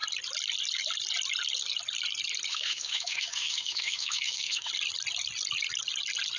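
Shallow water trickling steadily over a bed of pebbles.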